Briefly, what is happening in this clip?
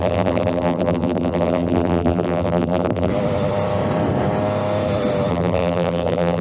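Huasheng 63cc two-stroke engine of a Chinaped X5 stand-up scooter running under way.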